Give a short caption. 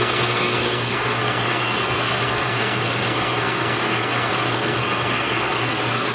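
Metal lathe running steadily.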